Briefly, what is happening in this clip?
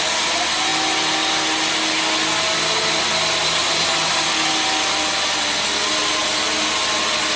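Truck-mounted Link-Belt crane running steadily with its boom in a fallen tree, its engine and hydraulics giving a whine that slowly rises and falls in pitch.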